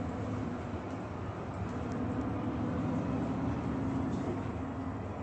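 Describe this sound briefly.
A 2019 Nova Bus LFS CNG city bus under way, heard from inside: a steady hum of the natural-gas engine mixed with road noise.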